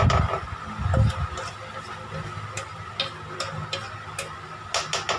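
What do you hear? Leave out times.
Spatula scraping and clicking against a mixing bowl as cake batter is scraped out into the pan.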